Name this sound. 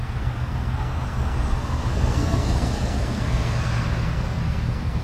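wind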